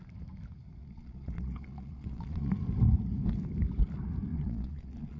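Muffled sound of moving water picked up by a submerged camera: a low, noisy rumble with faint scattered clicks, swelling about one and a half seconds in.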